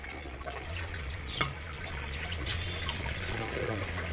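Water from a hose pouring in a thin stream into a partly filled glass aquarium, splashing and trickling steadily into the tank water, over a steady low hum.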